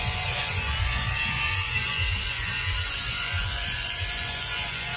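Handheld angle grinder with a cutting disc running steadily as it cuts through thin sheet steel: a continuous whine with a hiss of grinding.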